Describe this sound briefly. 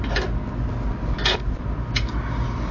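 Socket ratchet wrench clicking in short runs, with metal clinks and scrapes, as bolts are driven into captive nuts in the frame to hold up a steel skid-plate bracket.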